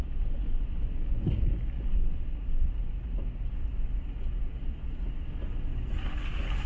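Vehicle on the move, most likely a car: a steady low rumble of engine and road noise. Near the end a rushing hiss swells for about a second and a half.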